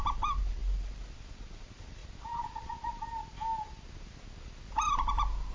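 Zebra dove (local perkutut) cooing: a loud quick run of stuttering coo notes right at the start, softer cooing notes from about two to three and a half seconds in, and another loud run about four and a half seconds in.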